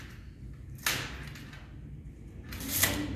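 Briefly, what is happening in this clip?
Scattered clicks, taps and rustles of small hand tools being handled on a table: a felt marker uncapped, a tape measure drawn along a pipe and tools set back down.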